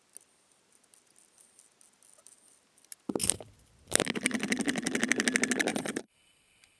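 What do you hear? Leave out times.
Metal hand tools clicking and rattling.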